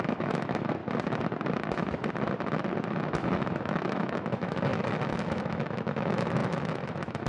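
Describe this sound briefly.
Daytime fireworks: a dense, unbroken barrage of aerial shell bursts and firecracker bangs, the reports so rapid that they run together.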